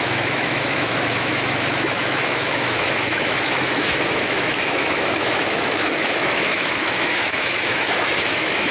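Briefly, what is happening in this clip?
Muddy floodwater from a flash flood rushing in a wide torrent, a steady even noise.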